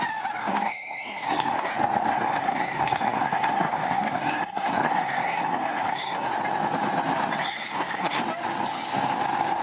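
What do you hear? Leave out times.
Steady vehicle noise, engine and road.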